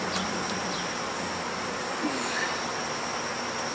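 Honey bees buzzing steadily around an open hive box.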